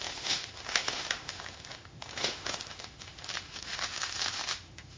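Clear plastic bags of diamond painting drills crinkling as they are handled and laid out: irregular rustles with brief lulls about two seconds in and near the end.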